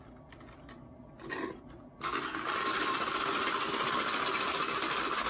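A lidded drink cup shaken hard in the hand, rattling loudly and without a break from about two seconds in.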